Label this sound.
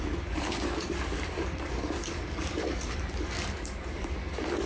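purse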